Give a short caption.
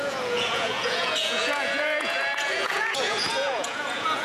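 Live basketball game sound in a large gym: the ball bouncing on the hardwood court, sneakers squeaking and players' voices calling out.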